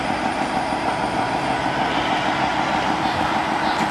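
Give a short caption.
Steady diesel truck engine sound from the sound module of a scale RC Mercedes-Benz Actros tipper truck as it drives slowly.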